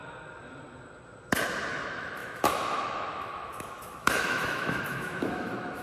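Pickleball paddles striking a plastic ball in a rally: three sharp pops, the first about one and a half seconds in, then one a second later and one more near the middle, with fainter ticks between them. Each pop echoes around a large indoor court hall.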